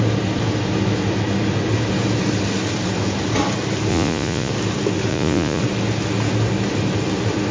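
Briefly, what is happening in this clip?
Ground spices frying in hot oil, sizzling steadily over a constant low hum.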